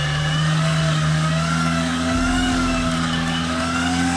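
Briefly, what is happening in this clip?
Jeep Wrangler's engine running under load while its front electric winch whines, pulling the Jeep up out of a muddy rut.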